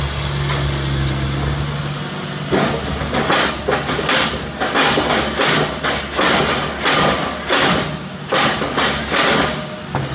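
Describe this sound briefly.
TESCAR CF3 mini piling rig's engine running steadily.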